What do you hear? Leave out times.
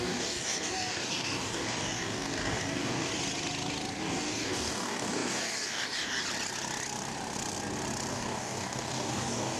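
Racing karts' small engines running at high revs as they lap the circuit, their pitch rising and falling through the corners.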